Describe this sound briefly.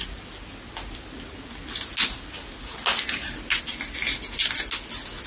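A sheet of origami paper being folded and creased by hand: faint, crisp paper clicks and short rustles at irregular intervals.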